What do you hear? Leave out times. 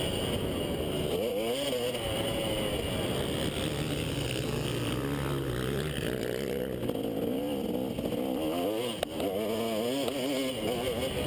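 KTM 250 SX two-stroke motocross bike engine ridden hard, its pitch climbing and dropping again and again with the throttle and gear changes, heard close up from a camera on the bike.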